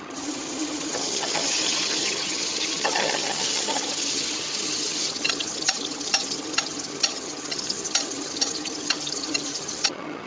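Fish fillet sizzling in butter in a stainless steel frying pan, with a metal spoon scraping the pan and tapping its rim about twice a second as it bastes, from about halfway through. The sizzle cuts off suddenly near the end.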